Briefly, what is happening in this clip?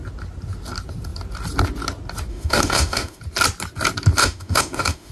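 Plastic layers of a stickerless 3x3 speed cube clicking as they are turned in quick runs of moves while the cube is being solved.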